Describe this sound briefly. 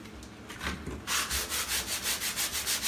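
100-grit sandpaper on a hand sanding block scratching over dried 20-minute setting-type joint compound to knock down the ridges on a drywall patch; this dense quick-set mud sands harder than lightweight compound.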